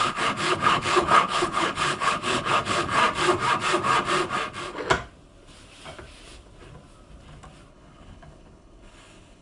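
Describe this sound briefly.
Fine-toothed hand saw cutting wood with quick, even back-and-forth strokes.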